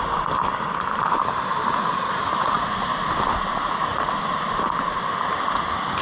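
Footsteps, a few short irregular ticks, over a steady rushing background noise.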